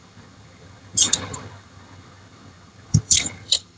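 Computer mouse clicking: a quick pair of sharp clicks about a second in, then three more near the end.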